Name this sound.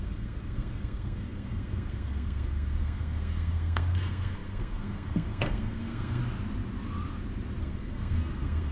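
rumble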